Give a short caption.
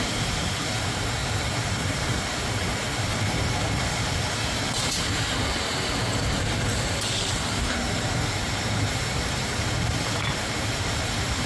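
Self-feeding drill unit's 1/4 HP DC motor running steadily.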